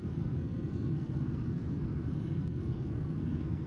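Steady low rumble of a Boeing 737-800 in flight, heard from inside the cabin: the CFM56 jet engines and rushing airflow make a constant drone.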